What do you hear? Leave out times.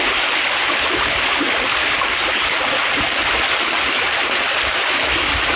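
River water flowing over rocks, a steady, even rush of water.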